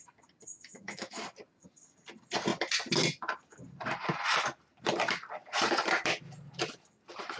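Cardboard trading-card box being opened and its wrapped packs pulled out: crinkling, rustling and scraping of card and wrappers in irregular bursts, sparse at first and busier and louder from about two seconds in.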